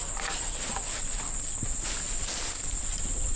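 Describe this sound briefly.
Insects in a rice field chirring in a steady, high-pitched drone, with a few brief rustles of steps through grass.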